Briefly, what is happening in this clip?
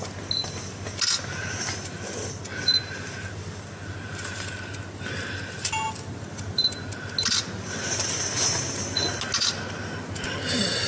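Light clicks and scraping of a hand spatula spreading GM8300 metal repair putty over a patched finned pipe, with a few short high tones in between.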